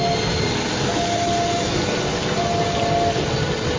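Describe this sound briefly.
A JR 205 series electric multiple unit running past close by, with steady wheel-on-rail noise from its passing cars.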